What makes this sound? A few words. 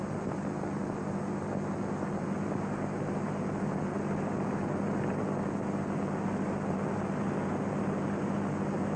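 hum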